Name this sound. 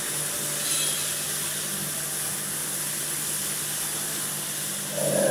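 industrial machine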